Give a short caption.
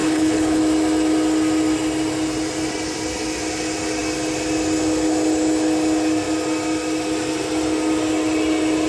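4-axis CNC wood router spindle running steadily at a high pitch while a tapered carving bit cuts into a block of wood.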